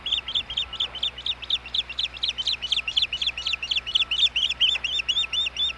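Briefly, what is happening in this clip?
Osprey calling from the nest.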